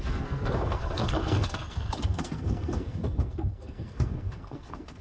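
Small fishing boat at sea: wind buffeting the microphone over the sound of the boat, with many short clicks and knocks scattered through.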